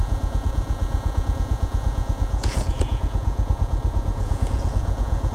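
Motorcycle engine idling, a steady, rapid low putter with the bike standing still. A brief higher click sounds about two and a half seconds in.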